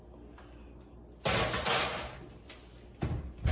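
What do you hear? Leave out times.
Kitchen oven door and metal baking tray knocking and clattering as a pan is handled at the oven.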